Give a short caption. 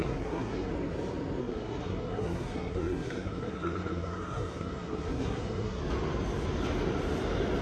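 Bombardier R179 subway train pulling into a station and slowing to a stop.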